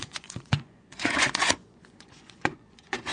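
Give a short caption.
Tearing and crinkling of packaging as a hobby box of O-Pee-Chee hockey cards is opened and its foil packs handled, in several bursts.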